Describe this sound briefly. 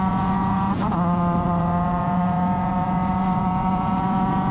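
Formula Mazda race car's Mazda rotary engine running hard under load, its pitch climbing slowly and steadily.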